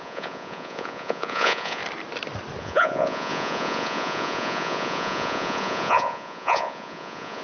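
A dog gives one short bark about three seconds in, then two loud barks close together about six seconds in, over the steady rush of a mountain stream.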